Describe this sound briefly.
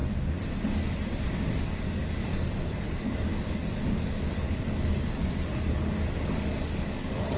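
Passenger train running at speed, heard from inside the carriage: a steady rumble and rush of wheels and air.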